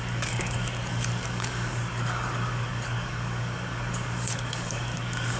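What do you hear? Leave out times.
Small clicks, taps and rustles of planner paper and stickers being handled at a desk.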